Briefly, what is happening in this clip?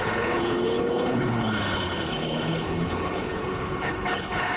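Vehicle horns honking several times over steady street traffic noise.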